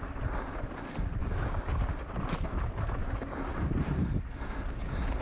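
Downhill mountain bike descending fast on a loose, dusty trail: wind rushing over the microphone, tyres running through dirt, and the bike rattling with frequent sharp clacks.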